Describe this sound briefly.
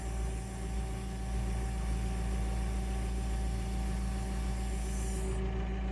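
JCB telehandler's diesel engine running at a steady speed, heard from inside the cab.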